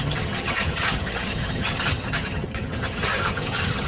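Steel handcuffs being unlocked with a handcuff key and taken off a wrist: light metallic jingling with several sharp clicks.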